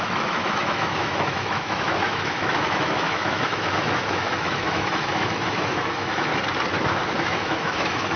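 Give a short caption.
Small motorboat under way: a steady rush of engine, water and wind noise.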